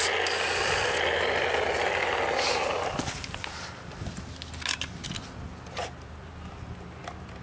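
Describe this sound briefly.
Cordless drill spinning a string trimmer head, its motor whining and the line whirring through grass. It starts and stops in several bursts.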